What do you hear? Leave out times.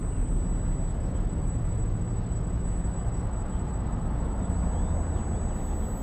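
Steady low outdoor rumble with no clear events.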